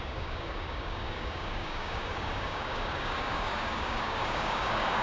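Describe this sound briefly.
Twin-engine jet airliner, a Japan Airlines Boeing 767, on its takeoff roll at full thrust.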